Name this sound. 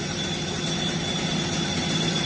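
chainsaw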